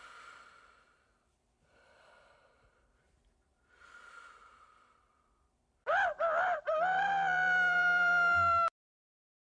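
Snoring: three slow, noisy breaths about two seconds apart. About six seconds in, a loud shouting voice breaks in, wavering at first and then held on one slightly falling note, and cuts off abruptly after about three seconds.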